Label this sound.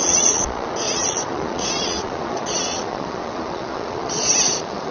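fishing reel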